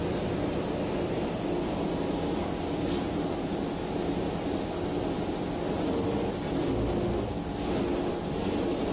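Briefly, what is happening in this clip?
Steady machinery noise from hydraulic presses, a constant droning hum with a few faint knocks and clanks from pallet handling.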